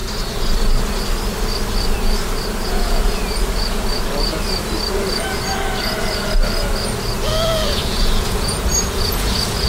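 Crickets chirping faintly and steadily, about three short high chirps a second, in quiet garden ambience, with a brief gliding call about seven and a half seconds in.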